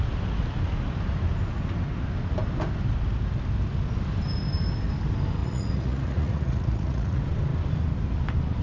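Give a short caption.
Steady street traffic noise with a low rumble from passing motorbikes and cars.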